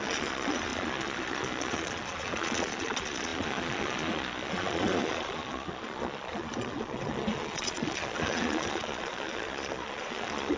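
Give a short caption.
Small waves lapping and gurgling against a rocky shoreline, a continuous uneven watery wash.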